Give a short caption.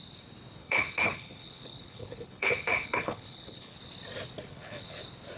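Hand hammering on wood: quick runs of four to six blows with a short ringing note, and some single strikes between them. Insects drone steadily and high-pitched underneath.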